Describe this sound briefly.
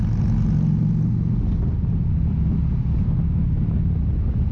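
Harley-Davidson Ultra Limited's air-cooled V-twin engine running steadily on the road, heard from the moving bike.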